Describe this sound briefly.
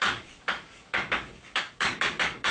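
Chalk writing on a blackboard.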